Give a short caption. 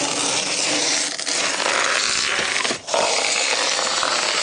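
Cleaver and hands stripping the fibrous leaf sheaths off a banana-plant stem.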